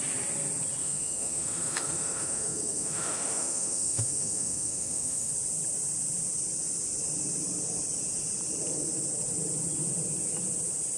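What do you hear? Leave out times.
Steady high-pitched drone of insects, with a few faint clicks.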